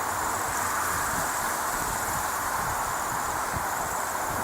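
Steady, distant roar of a Boeing 757-200's jet engines as it climbs away after takeoff. A faint high insect trill and wind buffeting the microphone run underneath.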